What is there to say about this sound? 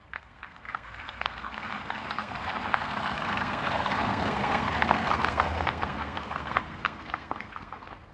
Sound effects > Vehicles
an electric vehicle driving by
vehicle, electric, driving